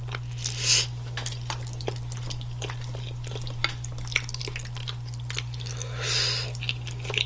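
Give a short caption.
Close-miked chewing and biting of a saucy seafood boil.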